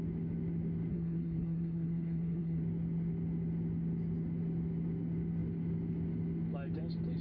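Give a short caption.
Boeing 737-900ER's CFM56-7B turbofan engines at low taxi power, heard inside the cabin: a loud, steady drone with a strong low hum.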